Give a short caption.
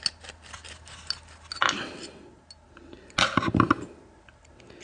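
Small metal clicks and clinks as an American 5360 padlock is taken apart with a screwdriver.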